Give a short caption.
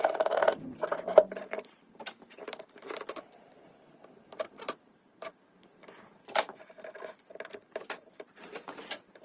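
Hand rubbing and sanding on a wooden veneered top, with scattered knocks and taps of the block against the wood.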